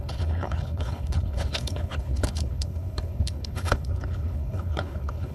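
Stiff clear plastic blister packaging being handled, giving a run of irregular crinkles and clicks, with one louder click about four seconds in.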